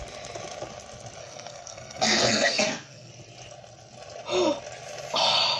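A person coughing and clearing their throat: a harsh cough about two seconds in, a short vocal grunt, and another cough near the end.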